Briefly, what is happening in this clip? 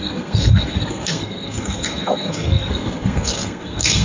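Eating sounds close to the microphone: scattered wet clicks and smacks of chewing, and fingers mixing rice and curry on a plate.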